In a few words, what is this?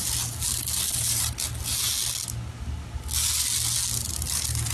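nail scratching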